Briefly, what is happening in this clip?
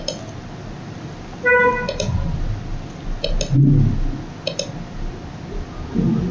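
Computer mouse button clicking, mostly in quick pairs, several times.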